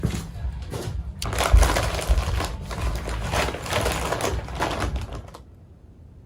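Packing paper and plastic sheeting crinkling and rustling in irregular bursts as they are handled and pulled off the top of a new engine, stopping suddenly about five and a half seconds in.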